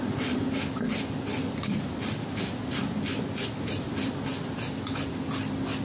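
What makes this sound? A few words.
safety razor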